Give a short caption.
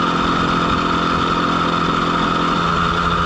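A 50 cc Zanella motorcycle engine running flat out under load, labouring up a steep climb at full throttle. It gives a steady drone that holds one pitch throughout.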